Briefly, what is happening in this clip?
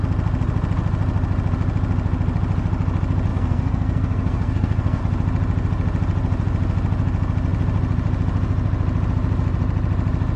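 Small wooden boat's engine running steadily under way, a low, even drone.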